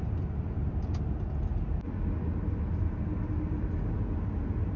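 Car driving at speed: a steady low rumble of road and wind noise.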